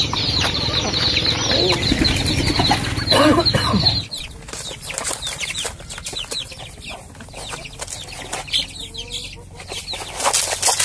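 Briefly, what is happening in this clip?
Aseel chickens clucking and moving about, with many short clicks and scratches.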